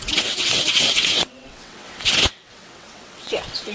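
Rustling and rubbing handling noise from a camera being moved and gripped close to its microphone, with brief voice sounds mixed in. A loud stretch stops abruptly about one and a half seconds in, and a short rustle comes about a second later.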